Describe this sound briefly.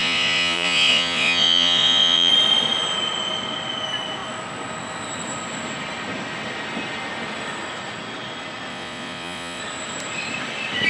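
Trenitalia double-deck electric regional train coming out of a tunnel and pulling into the station.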